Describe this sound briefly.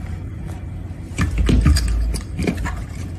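Handling noise: scattered light clicks, taps and rustles as wires are fed through a metal handlebar tube and a plastic throttle housing is fitted onto it, with a few dull knocks.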